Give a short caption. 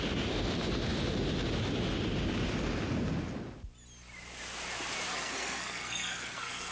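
Heavy storm surf: waves crashing in a dense, steady wash of noise with wind.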